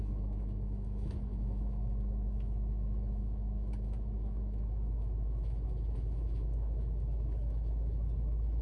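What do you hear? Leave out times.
Double-decker route bus on the move, heard from on board: a loud, steady engine and road rumble.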